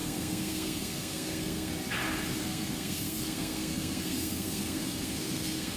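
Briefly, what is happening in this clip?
Steady whir of UPS cabinet cooling fans with a constant electrical hum, as in a running UPS room.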